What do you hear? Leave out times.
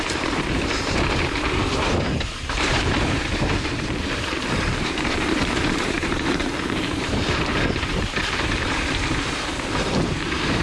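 Mountain bike descending a dirt trail at speed: wind rushing over the action camera's microphone and tyres rolling over the ground, with frequent knocks and rattles from the bike over bumps.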